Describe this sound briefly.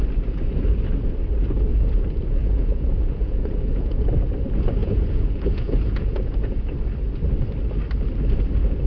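A 4x4 crawling slowly over a rough, rocky dirt trail, heard from the vehicle: a steady low rumble of engine and tyres.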